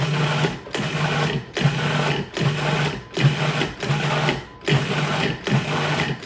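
Electric food processor pulsed over and over, its motor running in short bursts with brief stops between, a little more than one pulse a second, chopping and mixing a batch of pesto.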